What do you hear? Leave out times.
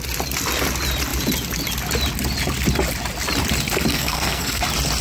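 Water splashing and sloshing as a round hand scoop net is worked through the water of a bamboo-screen fish enclosure and its catch tipped out, with many small irregular slaps and clicks.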